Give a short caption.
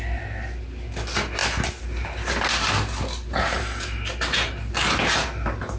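Paper crinkling and rustling as it is folded and handled around toothbrushes, with irregular light clicks and taps.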